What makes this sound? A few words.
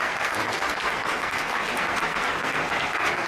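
applause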